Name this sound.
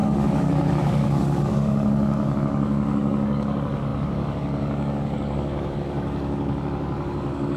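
boat engine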